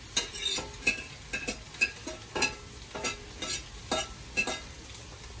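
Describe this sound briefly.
A steel spoon scraping and tapping sliced onions off a plate into a pan of hot oil, a quick irregular series of sharp clicks over a steady sizzle as the onions start to fry.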